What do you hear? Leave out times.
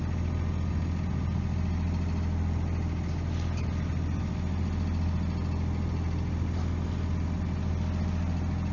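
A boat's engine running steadily: a low, even hum that holds the same pitch and level throughout.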